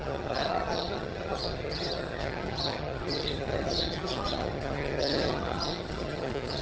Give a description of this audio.
India, Karnataka, Bangalore, Krishnarajendra-market